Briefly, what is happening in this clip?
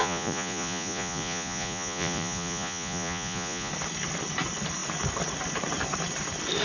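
Crickets chirring steadily, with a few light metallic clinks of a ladle and spoon against an aluminium cooking pot.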